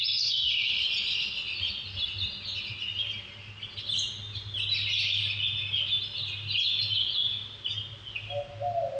Convent of Santa Catalina de Siena, Oaxaca, Oax., Mexico - Dawn Birds After a Wedding
Recorded with a pair of DPA4060s and a Marantz PMD660